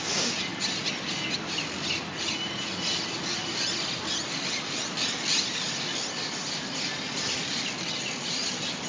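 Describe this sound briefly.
Outdoor park ambience: birds calling, with many short, high calls scattered throughout over a steady low background noise.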